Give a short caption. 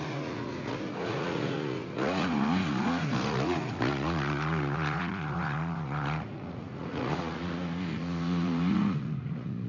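Husqvarna four-stroke motocross bikes revving and accelerating, the engine note climbing and dropping over and over as the throttle is opened and closed through gear changes, with a couple of brief lulls.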